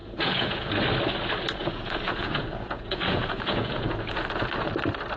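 A box van overturning: a sudden loud crash about half a second in as it hits the road on its side, then scraping and clattering of debris, with another loud knock about halfway through.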